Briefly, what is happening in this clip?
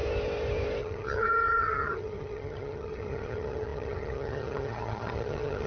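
Electric drive motor and gearbox of a radio-controlled construction truck whining at a steady pitch, cutting out and starting again several times as it is driven in short runs.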